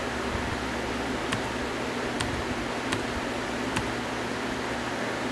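Steady room-tone hiss from the recording microphone, with a handful of faint, sharp clicks roughly a second apart.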